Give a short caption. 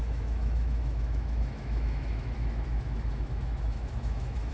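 Volkswagen Bus engine idling steadily with a low, even rumble.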